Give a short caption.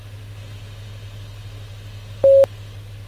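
Workout interval timer countdown beeps.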